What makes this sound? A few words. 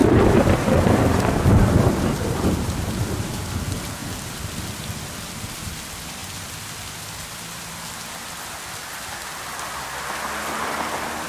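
thunderstorm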